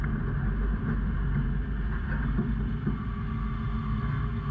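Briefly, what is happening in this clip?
Off-road race truck engine running hard at speed, revving steadily.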